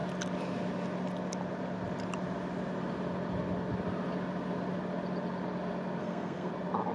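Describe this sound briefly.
Small car ferry's engine running steadily at a distance, a constant low hum over an even wash of noise.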